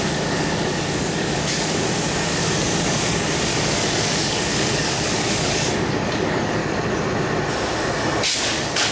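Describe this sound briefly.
Diesel locomotive engines running steadily as a diesel freight train pulls slowly into the station past a standing, idling locomotive.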